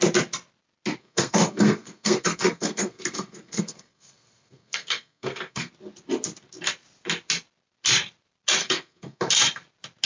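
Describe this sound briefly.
Screws being turned by hand with a screwdriver into the plastic body of a Dyson Cinetic Big Ball vacuum cleaner, with parts being handled. The sound is rapid clicking and scraping in bursts, broken by short pauses.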